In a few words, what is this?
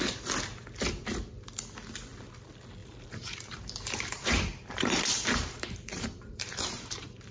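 slime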